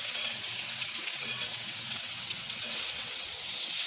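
Potato, cauliflower and soya chunks sizzling as they fry in a pan, stirred with a spatula that scrapes the pan and clicks against it now and then.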